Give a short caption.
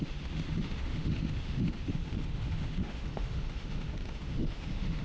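Bicycle tyres crunching over a gravel trail while riding, with irregular knocks and rattles from the bike over bumps and a steady low rumble of wind on the camera's microphone.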